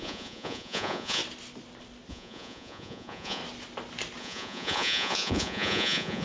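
Blue nitrile exam gloves being pulled from a wall dispenser and worked onto the hands: scattered rustles and snaps, busiest about four and a half to five and a half seconds in, over a faint steady hum.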